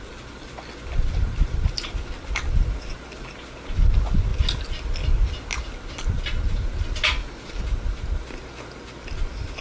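A person chewing a mouthful of Big Mac close to the microphone, with irregular low mouth sounds and scattered sharp clicks.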